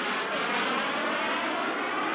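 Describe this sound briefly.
Loud, steady jet noise from a formation of Aermacchi MB-339 PAN jets and their Viper turbojets flying past, with a slowly sweeping, phasing quality as they move across the sky.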